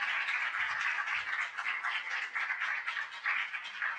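Audience applauding, a dense patter of many hands clapping that begins to die away at the end.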